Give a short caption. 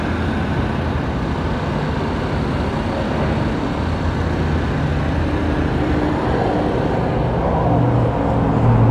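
Steady low engine hum, like a heavy diesel truck idling, under a wash of outdoor noise.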